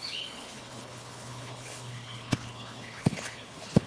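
A stick struck hard against the ground three times, about two and a half seconds in and then at intervals of roughly 0.7 s: three short, sharp knocks.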